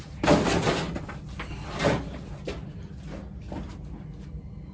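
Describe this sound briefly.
A person rummaging about while searching for a figure's detached foot.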